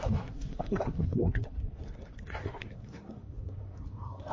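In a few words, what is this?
water splashing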